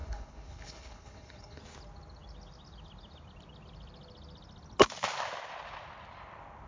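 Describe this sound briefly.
A single shot from a Smith & Wesson 642 snub-nose revolver firing a .38 Special +P hollow point.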